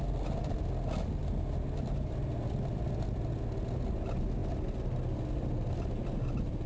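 Steady in-cabin drone of a 1995 Hyundai Accent's 1.5-litre 12-valve four-cylinder and its automatic transmission, with road and wind noise, as the car slows from about 150 to 110 km/h after a top-speed run.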